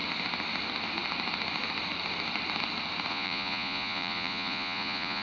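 Shortwave receiver in SSB mode on 14177 kHz in the 20-metre amateur band, giving steady static hiss with no station coming through. The signal meter drops to empty during the gap between transmissions.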